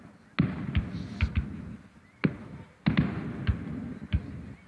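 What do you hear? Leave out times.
Aerial fireworks shells bursting: a string of sharp booms at irregular intervals, each trailed by a rolling echo.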